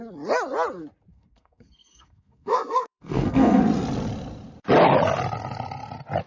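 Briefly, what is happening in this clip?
A husky gives a few short whining calls.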